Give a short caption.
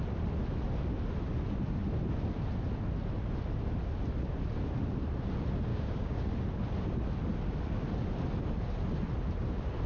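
Steady rush of wind and road noise from a car driving, with wind buffeting the microphone.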